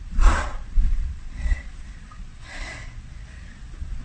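A person breathing hard during floor exercise: one forceful breath about half a second in, then two fainter breaths, with a few soft low thumps.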